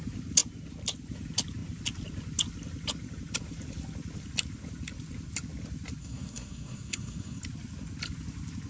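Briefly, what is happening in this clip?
Close-up eating sounds: chewing and lip smacks heard as sharp clicks scattered all through, with two brief slurps of soup, over a steady low rumble.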